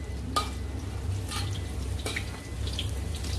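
Whole spices frying in oil in a pan, with a spatula knocking against the pan four times, about once a second, over a steady low hum.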